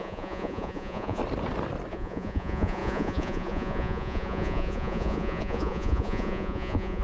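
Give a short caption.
Mountain bike descending a dirt and gravel track at speed: steady wind rush on the camera microphone over the continuous rattle and crunch of tyres and frame on the rough ground.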